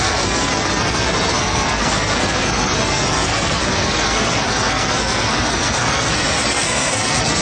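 Steady rushing noise of floodwater and heavy rain across a flooded street. The sound cuts out for a split second near the end.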